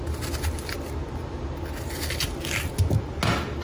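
Kitchen knife cutting into a watermelon on a countertop: soft scraping and cutting sounds, then two sharp knocks about half a second apart near the end.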